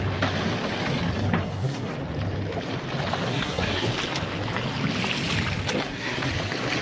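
Steady wind and sea noise aboard a sailboat: water washing around the hull and wind rumbling on the microphone.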